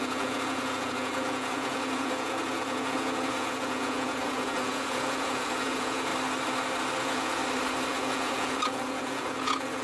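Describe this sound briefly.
Benchtop drill press motor running steadily while it bores into a block of wood.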